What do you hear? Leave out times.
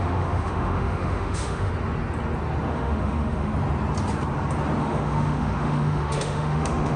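Loud, steady low drone and hum of running machinery, with a few sharp clicks.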